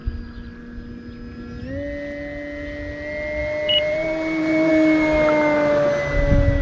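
Electric motor and propeller of an E-flite Carbon-Z Cessna 150T RC plane whining steadily at low throttle as it taxis on grass; the pitch steps up about two seconds in and the whine grows louder as the plane comes close. Low rumbling comes in near the end.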